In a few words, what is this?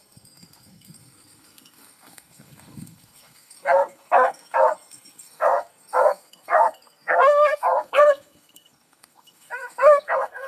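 dog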